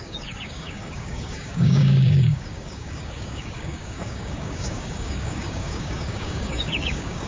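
A lioness gives one short, low call about one and a half seconds in, the call of a female in heat summoning males to mate.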